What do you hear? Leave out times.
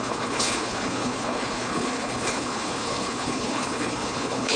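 Sharp clinks and knocks of a lid and a spoon against a saucepan of boiling chicken.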